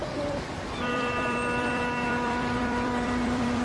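Film soundtrack: a short warbling, bird-like chirp with a sharp knock at the start, then from about a second in a steady held tone with many overtones, like a hum.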